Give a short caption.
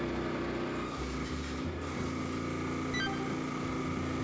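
Pressure washer kicks in and runs steadily, its water jet hissing as it blasts caked cement out of a steel mortar mixer drum.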